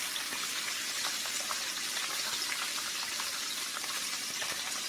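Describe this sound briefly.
Battered chicken fingers frying in a pan of hot oil.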